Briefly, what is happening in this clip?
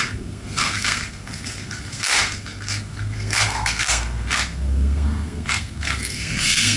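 Layers of a plastic 5x5 Rubik's cube being turned by hand: irregular plastic clicks and clacks, about a dozen.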